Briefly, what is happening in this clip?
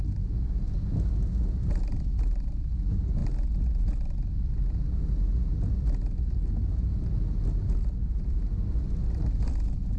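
Steady low rumble of a car driving on a wet road, heard from inside the cabin.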